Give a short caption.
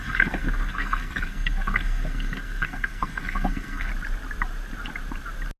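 Water splashing and lapping against a kayak's bow as it is paddled through choppy water, with many small irregular splashes.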